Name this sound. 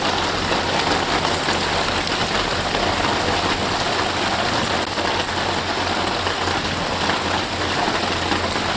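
rain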